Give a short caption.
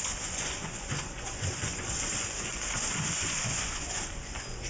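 Newspaper and shredded paper rustling and crinkling under French Bulldog puppies scrambling and play-fighting, with scattered light taps and scuffs of small paws.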